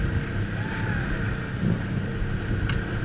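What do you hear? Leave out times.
Dog sled gliding over a packed snow trail: a steady hiss and rumble from the runners on the snow, with wind on the microphone.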